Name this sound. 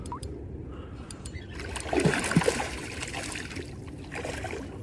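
fish splashing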